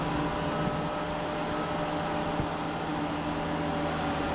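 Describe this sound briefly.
Liebherr R954 Litronic tracked excavator's diesel engine running steadily.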